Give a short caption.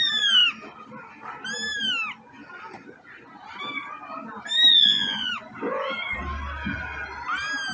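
A young kitten mewing repeatedly: about six high-pitched mews, each rising and falling.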